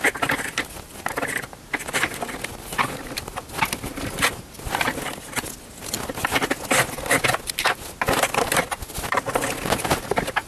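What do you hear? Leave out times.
Hard plastic marble run pieces being handled and pushed together on a wooden table: a string of irregular light clicks and taps.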